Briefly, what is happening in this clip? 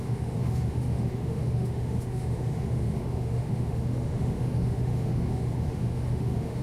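Ship's engine running steadily: a constant low drone with a steady hum that does not change.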